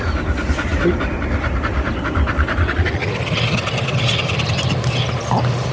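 Black Labrador retriever panting faintly in quick, even breaths.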